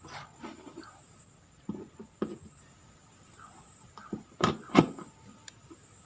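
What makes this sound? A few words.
electrical plug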